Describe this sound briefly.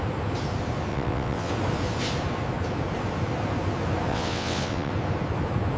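Steady factory machinery noise with a thin high whine, broken by short hisses.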